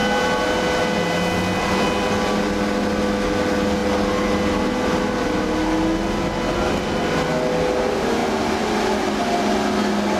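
Trolleybus moving, heard from inside its passenger cabin: a steady rumble under the whining tones of its electric drive. One whine rises in pitch about half a second in, and another slowly rises and falls in the second half.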